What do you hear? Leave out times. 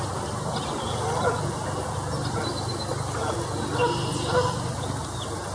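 Mallard hen and her ducklings calling.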